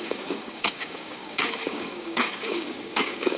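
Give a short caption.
Hand hoe blade chopping into dry earth.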